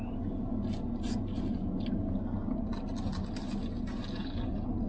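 Steady low hum inside a parked car's cabin. Over it come short crinkles of a plastic wrapper and crackly bites into a fried mango pie, about a second in and again from about three to four seconds in.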